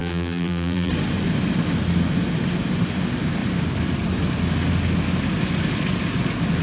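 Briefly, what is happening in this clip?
Kubota DC93 combine harvester's diesel engine running steadily under load as it cuts and threshes rice, a constant low drone with mechanical clatter.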